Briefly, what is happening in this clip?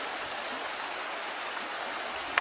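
Steady rushing of a river's flowing water.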